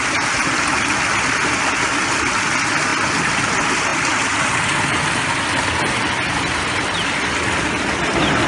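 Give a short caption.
A steady, even noisy rush with no clear pitch.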